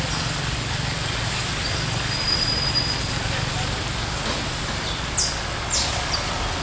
GRABACIÓN STEREO, TASCAM DR-40 REALIZADO POR: JOSÉ LUIS MANTILLA GÓMEZ
20 June, 13:25